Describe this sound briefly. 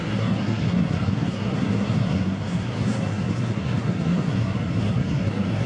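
Freight train of high-sided open wagons rolling past close by: a steady rumble of steel wheels on the rails.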